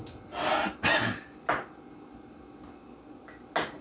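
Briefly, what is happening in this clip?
Silicone spatula scraping and knocking in a cast-iron skillet, with a few sharp clicks.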